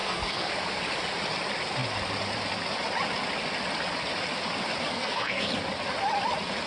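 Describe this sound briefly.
Small waterfall rushing and splashing over rocks in a steady rush, with a few brief high squeaks now and then.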